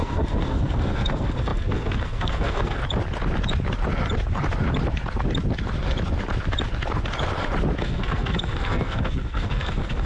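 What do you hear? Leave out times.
Wind buffeting the microphone of a camera carried by a runner mid-race.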